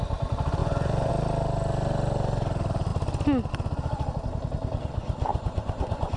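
Royal Enfield Hunter 350's single-cylinder engine running steadily at low revs, in even rapid pulses, as the motorcycle rides up a rough dirt track.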